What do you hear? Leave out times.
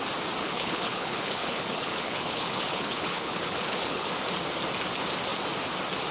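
Steady rainfall: an even hiss with scattered faint drop taps.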